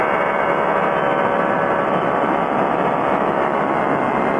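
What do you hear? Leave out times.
Quicksilver ultralight's engine and propeller droning steadily in flight, with wind noise behind.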